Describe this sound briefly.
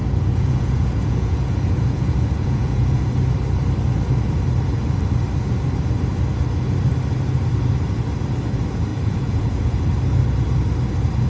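Swollen, muddy river rushing over a concrete ford, a steady low rumble of fast water.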